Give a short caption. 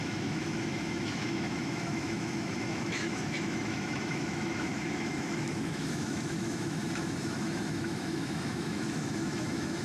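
Steady cabin noise inside a Boeing 777-300 in flight shortly after takeoff: a loud, even, low rumble of engines and airflow that does not change.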